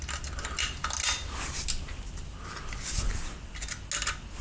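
Scattered sharp metallic clicks and clinks of a steel Allen key and bolt being handled and fitted into an engine mount clamp, with a dull knock about three seconds in.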